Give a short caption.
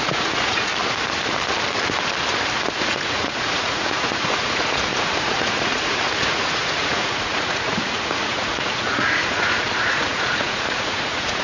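Heavy rain falling on floodwater and waterlogged ground: a steady, dense patter of countless drops.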